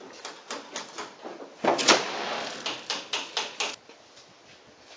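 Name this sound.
model cannon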